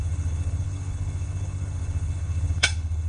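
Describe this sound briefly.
A steady, loud low machine hum.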